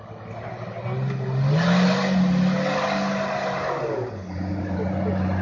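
Nissan Patrol GR Y60 4x4 engine pulling through deep mud: it revs up about a second in, holds high for a couple of seconds, then drops back to a lower steady note near the end, with the wheels churning and throwing mud while it is high.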